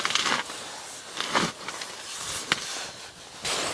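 Scattered rustling and scraping handling noises, with one sharp click nearly three seconds in.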